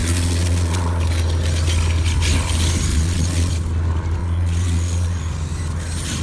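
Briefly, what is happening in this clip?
Losi LST XXL2-E 1/8-scale electric monster truck running on a 6S LiPo, driving across wood chips some way off. Several short bursts of hiss come over a steady low rumble.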